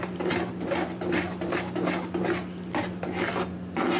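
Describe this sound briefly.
Spoon stirring pancake batter in a bowl, with rapid repeated scraping against the bowl.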